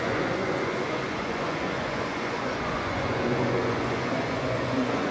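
Steady engine-like drone from an RC model tractor pulling a plough through soil, over a loud, even hall din with indistinct voices.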